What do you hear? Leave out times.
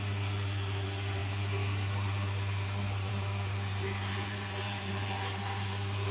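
Portable pulse-jet thermal fogging machine running steadily while spraying mosquito fog: a continuous low drone with a clear pitch.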